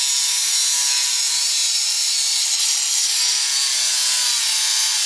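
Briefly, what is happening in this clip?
Handheld power tool running under load as it cuts into hard, dusty ground, its motor pitch wavering as the load changes.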